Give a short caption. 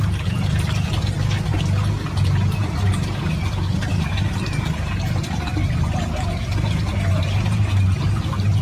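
Backyard garden ambience: a steady low rumble.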